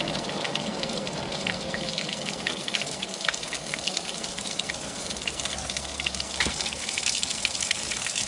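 A small waterfall: a thin stream of water pouring out of a mossy rock face and splashing onto the rocks below, a steady rush with many small splashes.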